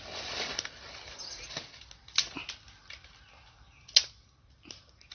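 Dry leaves rustling and crackling underfoot and in the hands as dry twigs are gathered from a leaf-littered forest floor, with a few sharp cracks of dry twigs, the loudest about four seconds in.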